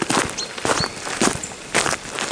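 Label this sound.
footsteps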